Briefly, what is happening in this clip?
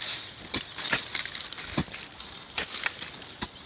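Hand hoe chopping into soil while digging a planting pit: several sharp strikes at uneven intervals, with earth scraping and crumbling between them.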